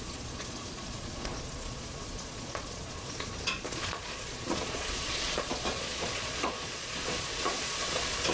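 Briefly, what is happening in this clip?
Crumbled sausage frying in a stainless steel pot with a steady sizzle.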